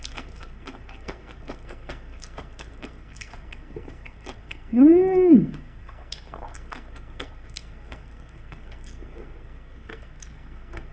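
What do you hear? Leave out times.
Close-miked eating of spicy stir-fried instant noodles: soft slurps, chewing and small clicks, coming in scattered short bursts with quiet gaps.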